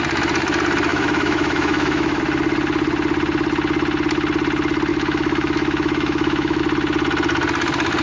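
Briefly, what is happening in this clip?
Quick H-140 R mini rice combine harvester running steadily as it cuts and threshes rice.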